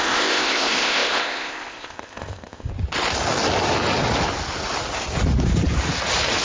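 Head Supershape skis carving and skidding on packed snow, the edges hissing and scraping under wind rushing over the microphone. The noise drops away for about a second some two seconds in, then comes back louder, with low wind buffeting about five and a half seconds in.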